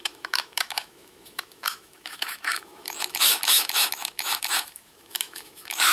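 Clicking and rattling of a Parkside cordless drill's keyless chuck being turned and handled by hand. Near the end the drill runs for under a second, with a short rising whir.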